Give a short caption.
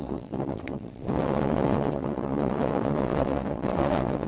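Strong, gusty mountain wind buffeting the camera's microphone.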